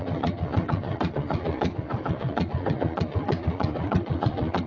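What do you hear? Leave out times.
Small fishing boat's engine running steadily, with a rapid, even throbbing beat that does not change.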